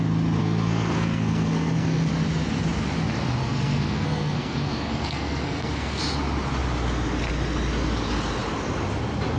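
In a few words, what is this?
road traffic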